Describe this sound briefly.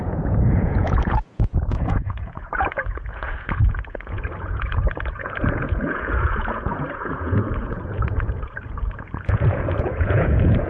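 Muffled underwater sound of water rushing and gurgling around a camera held underwater by a swimmer, with uneven low rumbles.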